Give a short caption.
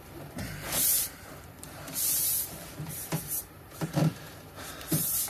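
Hands working a black sheet-metal split stovepipe, pressing it down to snap the slot into its seam channel: four short hissing rushes with a few light clicks and knocks in between.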